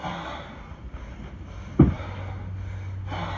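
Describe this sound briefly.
Hard, rhythmic breathing of a man lifting a 24 kg kettlebell in repeated jerks.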